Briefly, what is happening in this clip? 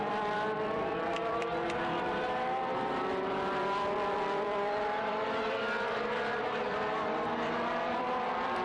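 A motor running without a break, its pitch rising slowly and steadily.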